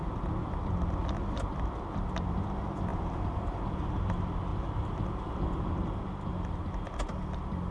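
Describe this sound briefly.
Steady road and engine noise of a car driving at highway speed, heard from inside the cabin: a low rumble with a scattering of faint clicks.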